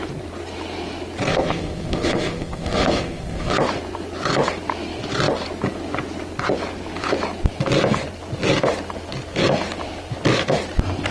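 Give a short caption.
Knife chopping vegetables on a cutting board.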